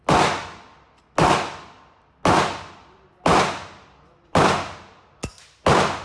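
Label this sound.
gunshots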